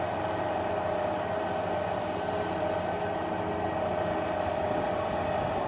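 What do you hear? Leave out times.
Pile driver rig's engine running hard under load while it drills a pipe pile into the ground: a steady drone with a constant hum on top, no hammer blows.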